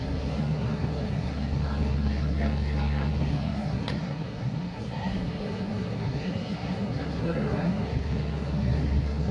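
Steady low rumble and running noise inside a SMART diesel railcar travelling at speed, with a brief dip in level about halfway through.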